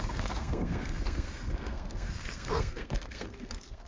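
Mountain bike rolling down a technical rocky trail: knobby tyres crunching over rock and dirt with the bike rattling in many small clicks, and wind rumbling on the microphone.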